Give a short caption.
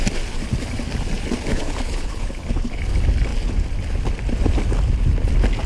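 Mountain bike running over a rough, stony trail: a steady rumble of wind on the microphone.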